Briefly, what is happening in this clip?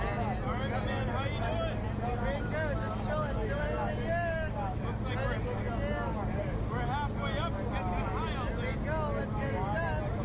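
Steady low drone of a skydiving jump plane's engine and propeller heard inside the cabin in flight, with voices talking and shouting over it.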